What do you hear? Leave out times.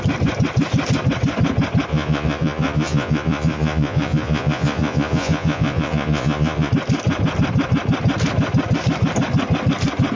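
Outrigger fishing boat's engine running steadily under way, with an even, rapid throb.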